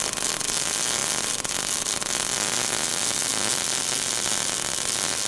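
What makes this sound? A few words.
welding arc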